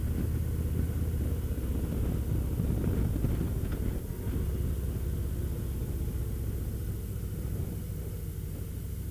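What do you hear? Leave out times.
Harley-Davidson motorcycle's V-twin engine running steadily at road speed, with wind and road noise, heard from on the bike.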